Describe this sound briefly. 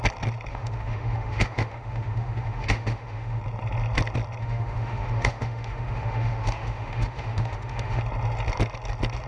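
Bicycle rolling over pavement, heard through a handlebar-mounted GoPro: a steady low rumble of road vibration and wind, with irregular sharp knocks and rattles as the wheels hit bumps.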